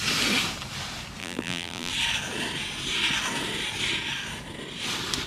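Stubby wax crayon scribbling on paper: a faint scratchy rubbing in several short spells of strokes.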